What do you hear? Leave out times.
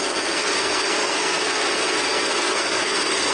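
Steady mechanical running of a locomotive standing with a freight train, an engine-like drone with a faint knocking pulse.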